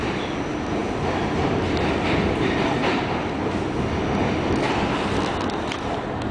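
Pullman Standard R46 subway car running at speed, heard from inside the car: a steady rumble from the wheels and motors, with a few sharp clicks from the wheels over rail joints late on.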